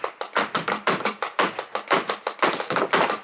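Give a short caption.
Flamenco footwork (zapateado): shoes striking a wooden dance board in a rapid, even run of sharp taps, without singing.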